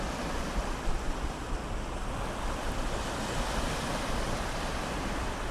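Ocean waves washing as a steady rush of surf, swelling about halfway through.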